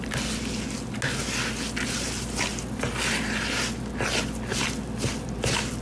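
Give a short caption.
Damp, fibrous soil from an expanded soil pellet being broken up by hand in a plastic bowl: an irregular run of soft crunches and crackles.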